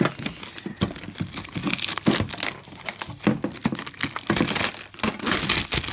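Plastic shrink-wrap being torn and peeled off a tin lunch box, crinkling and crackling irregularly throughout.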